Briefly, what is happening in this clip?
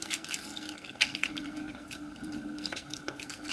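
Stencil vinyl being weeded with a hook tool: scattered soft crackles and ticks as cut letter pieces are peeled off the backing, over a faint steady hum.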